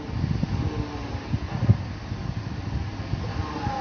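Low, irregular rumbling with many soft knocks on the microphone, the handling noise of a phone being moved while it records.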